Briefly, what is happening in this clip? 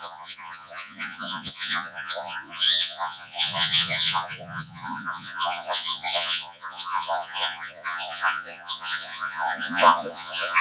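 Male Van Hasselt's sunbird (kolibri ninja) singing a fast, unbroken run of high, thin chirps and twitters.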